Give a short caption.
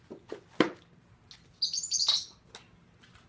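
Small caged pet birds chirping in three short bursts.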